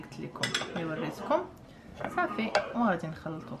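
Wooden spatula knocking and scraping against a glazed clay cooking pot, with sharp clicks, as chopped herbs are stirred in.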